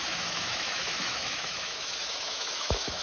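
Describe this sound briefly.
Small waterfall trickling over rock ledges into a shallow pool: a steady rush of falling water.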